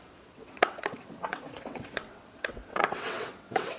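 Close handling noises: an irregular string of sharp clicks and knocks, with a brief rustling or splashing burst about three seconds in.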